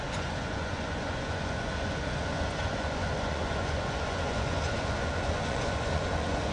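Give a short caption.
Two diesel locomotives, 421-class 42107 and 49-class 4903, running as they move the train in reverse. Their engines make a steady drone that grows louder as they draw nearer, with a thin high squeal in the later part.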